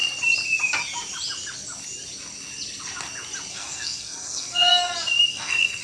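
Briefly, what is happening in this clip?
A cuckoo known locally as the sirit uncuing or kedasih calling.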